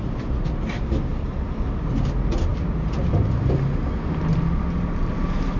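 A tipper trailer's roll-up tarp crank being wound, giving scattered sharp clicks and knocks over a steady low rumble of heavy vehicles and wind on the microphone.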